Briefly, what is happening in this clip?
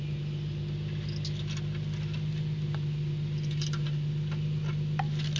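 Steady low mechanical hum, like an engine running, with scattered light clicks and rustles on top.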